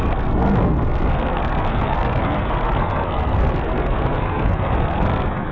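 Wind buffeting the microphone of a camera on a moving bicycle: a loud, steady rumbling noise.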